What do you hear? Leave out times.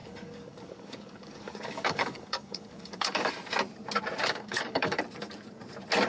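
Wiring plugs being pulled from the back of a Pioneer double-DIN car stereo: irregular clicks and rattles of plastic connectors and wires against the unit's metal chassis.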